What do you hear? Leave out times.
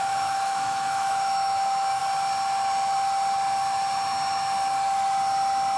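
Handheld electric paint spray gun running with a steady high whine and a hiss of air while paint is sprayed onto a wheel rim.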